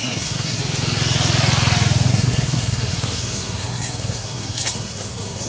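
A motor vehicle's engine passing by, its low rumble swelling to a peak about one and a half to two and a half seconds in and then fading away. A short sharp click comes about four and a half seconds in.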